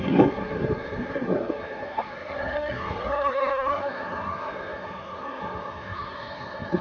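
Bixler 1.1 RC plane's Turnigy Aerodrive 2200Kv brushless outrunner motor and 6x4 propeller flying past at about half throttle, a steady whine that slides slowly in pitch and steps up about six seconds in. Wind gusts hit the microphone at the start and near the end.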